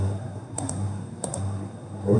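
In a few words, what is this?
computer mouse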